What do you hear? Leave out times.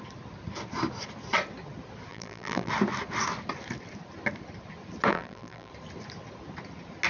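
Kitchen knife cutting raw pork loin on a plastic cutting board: soft scraping strokes through the meat and scattered taps of the blade on the board.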